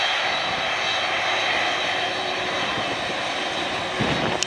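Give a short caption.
Jet airliner engines running at low power as the plane taxis on the ground: a steady high-pitched whine over a rumbling hum.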